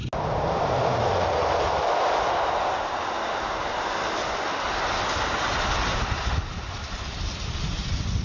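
Kintetsu limited express electric train running past close by: a steady rush of wheels on the rails with a low rumble. The sound breaks off for a moment just under half a second in.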